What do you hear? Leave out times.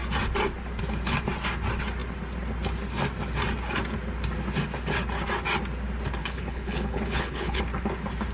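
Light clicks and taps as raw bacon is handled on a wooden cutting board, over a low steady hum.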